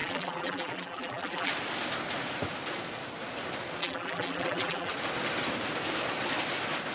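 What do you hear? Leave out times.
Heavy rain pouring down steadily.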